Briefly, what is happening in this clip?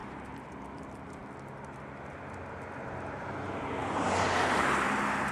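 Freight cars of a CN freight train rolling through a level crossing down the street, with road traffic passing close by.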